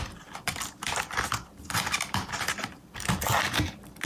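Scissors snipping through the twist ties that hold a toy figure in a cardboard tray, with the tray being handled: a run of irregular sharp clicks and snips, the loudest about four seconds in.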